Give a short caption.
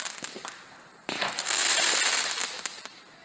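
Consumer fireworks going off: a long stretch of dense crackling and hissing.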